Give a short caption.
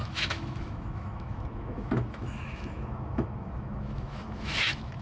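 Composite intake manifold being set onto an LS V8's cylinder heads: a few light knocks and clunks as it is handled and shifted into place.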